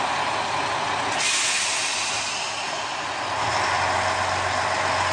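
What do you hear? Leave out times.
JR Shikoku 1000 series diesel railcar departing.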